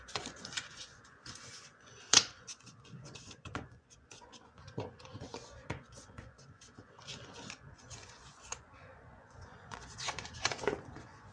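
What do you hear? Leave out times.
A sheet of origami paper being folded and creased by hand: irregular rustling and crinkling with sharp little crackles as folds are pressed down.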